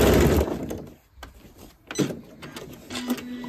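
Domestic electric sewing machine running at speed as it stitches binding onto a quilt edge, stopping about half a second in. Then come light clicks and fabric-handling noises, and a short low hum in pieces near the end.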